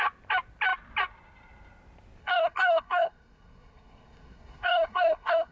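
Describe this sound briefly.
Turkey yelps.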